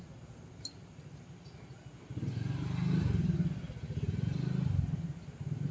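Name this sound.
vehicle engine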